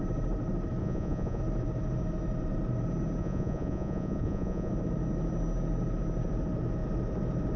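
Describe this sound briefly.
Helicopter running steadily, with a dense low rotor and engine rumble and a steady high-pitched whine over it.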